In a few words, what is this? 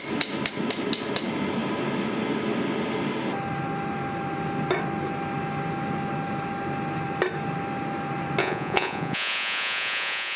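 grinder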